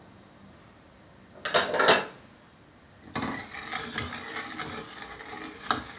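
A brief clatter about one and a half seconds in, then a slotted spoon stirring sugar water in an enamel pot, scraping along the bottom with small knocks while the sugar has not yet dissolved.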